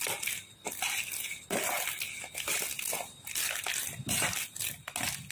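Boiled potatoes being mashed with a metal potato masher in a stainless-steel bowl: repeated soft squishing presses, with short clicks where the masher meets the bowl, about two strokes a second.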